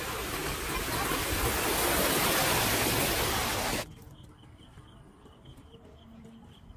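Muddy floodwater rushing and splashing across a dirt road: a loud, steady hiss that swells in the middle, then cuts off suddenly a little over three and a half seconds in, leaving only a faint background.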